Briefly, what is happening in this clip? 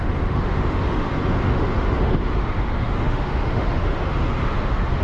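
Steady traffic noise from a moving motor scooter: its own small engine running, along with road noise and the engines of the surrounding cars, autorickshaws and motorcycles.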